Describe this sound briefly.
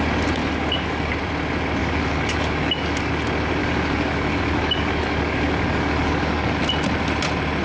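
A parked fire engine's diesel engine running steadily.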